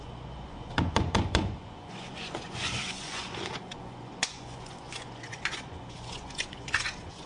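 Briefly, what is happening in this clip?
Eggs being cracked one after another on the rim of a stainless steel bowl: a long run of short sharp cracks and taps over a steady low hum.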